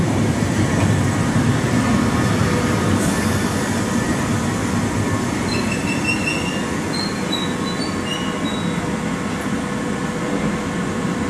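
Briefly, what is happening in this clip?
London Underground Piccadilly line train (1973 stock) running through the station, its wheels rumbling on the rails with a steady whine over the top.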